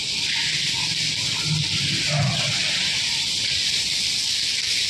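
Water jetting from a hose and splashing across a concrete floor: a steady hiss.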